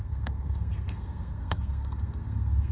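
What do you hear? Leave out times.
Scattered sharp clicks and clinks of a spoon against a ceramic bowl as a pork and egg filling is mixed, a few at uneven intervals, over a steady low rumble.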